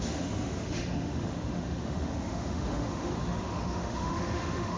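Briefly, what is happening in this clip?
Shibayama Railway 3500-series electric train heard from inside, running through a tunnel and into an underground station: a steady rumble of wheels on rail.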